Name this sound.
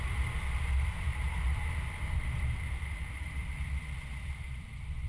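vehicle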